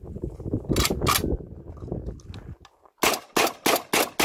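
Maestro AR-12 semi-automatic shotgun fired five times in quick succession, about three shots a second, cycling light 24-gram shells without a stoppage.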